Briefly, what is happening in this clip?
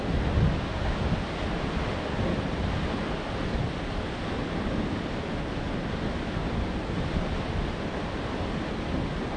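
Water falling from a tall waterfall: a loud, steady rush with no break.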